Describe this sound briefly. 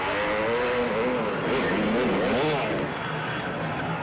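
Two-stroke motocross bikes, a Honda CR500 and a Suzuki RM250, ridden hard, loud throughout. The engine note rises and falls quickly and over and over with the throttle and gear changes.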